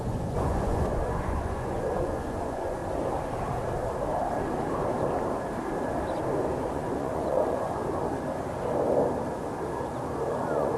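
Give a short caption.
Jet noise from a Mitsubishi F-2B fighter's single F110 turbofan engine as it flies past overhead.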